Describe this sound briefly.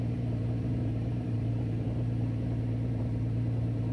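Boat engine running at a constant speed, a loud, unchanging low drone with no change in pitch.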